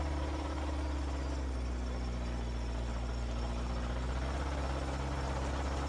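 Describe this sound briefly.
4x4's engine running under load while driving.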